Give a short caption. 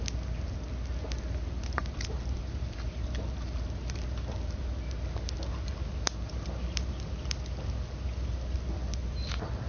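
Wet, sticky hand sounds of grilled pork rib meat being torn apart and squished into a chilli-and-herb mixture.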